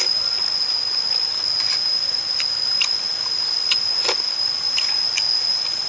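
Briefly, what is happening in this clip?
A steady, high-pitched insect drone from the forest, with scattered soft clicks and smacks of eating close by: chewing on chicken and a spoon against the mouth.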